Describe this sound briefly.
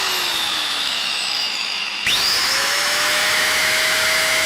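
A 4.5-inch angle grinder with a cutoff wheel cutting through a metal plate: a loud grinding hiss with a steady high whine.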